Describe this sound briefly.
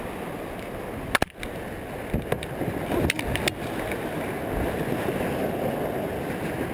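Rushing whitewater close to the microphone, a steady churning.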